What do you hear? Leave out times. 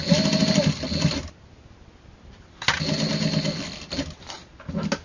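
Electric sewing machine stitching herringbone tape onto a fabric bag in short runs, its motor speeding up and slowing at each start and stop.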